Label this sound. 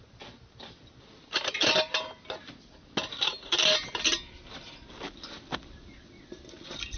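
pouring water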